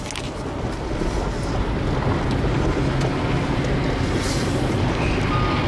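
Steady low rumble and tyre noise from a car driving on a wet, slushy road, heard from inside the cabin. A faint high beep comes near the end.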